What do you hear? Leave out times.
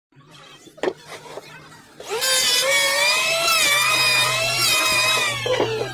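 Electric hand planer cutting along a wooden beam: a loud, high motor whine with the rasp of the blades on the wood, its pitch sagging under load and rising again.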